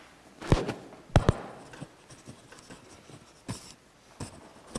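Papers being handled on a pulpit lectern close to its microphone: three sharp taps and rustles about a second in, then a few fainter ones.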